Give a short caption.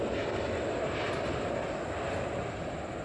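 Jet engines of a Boeing 777 airliner on final approach, gear down.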